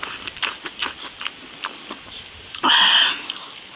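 Close-up chewing and mouth sounds of someone eating shredded pork, vegetables and rice from a bowl: many small wet clicks, and a louder slurping burst about three seconds in.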